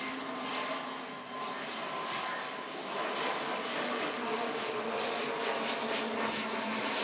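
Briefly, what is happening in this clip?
Airbus A320neo turbofan jet engines at climb power as the airliner climbs away overhead after takeoff: a steady jet noise with several whining tones that slowly fall in pitch.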